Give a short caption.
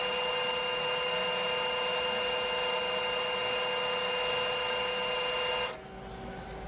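Nomura NN32YB2 CNC Swiss-type lathe running, with a loud steady whine of several high tones.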